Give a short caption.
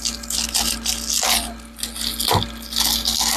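Plastic parcel packaging being torn open by hand: irregular crinkling and ripping.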